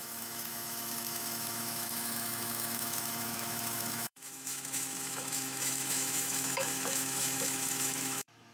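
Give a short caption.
Shrimp, onion, pepper and grated carrot sizzling in a frying pan while being stirred with a wooden spatula, with a few sharp clicks from the spatula against the pan. The sizzle breaks off and restarts several times at cuts, growing louder within each stretch, over a steady low hum.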